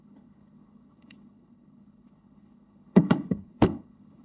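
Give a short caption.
Opened Kobalt battery pack handled and set down on a wooden tabletop: a faint click.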